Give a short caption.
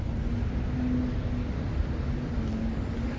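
Steady low rumble of city traffic.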